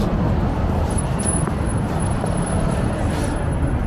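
Steady low traffic rumble of a busy city street, with two faint clicks near the middle.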